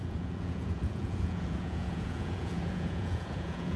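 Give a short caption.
Freight train flatcars rolling past close by: steady noise of steel wheels running on the rails.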